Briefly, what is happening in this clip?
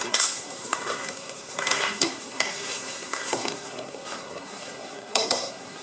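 Spatula scraping and knocking against a wok as vegetables and tofu are stirred through a sauce just thickened with tapioca starch slurry, over a steady low sizzle.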